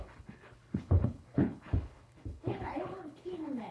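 A soccer ball is kicked and bounces on a carpeted floor: a thud at the start and several more a second or two in. Near the end comes a drawn-out wordless vocal sound that falls in pitch.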